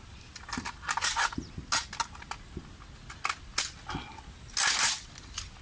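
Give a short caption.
AK-47 rifle firing: a few scattered sharp cracks.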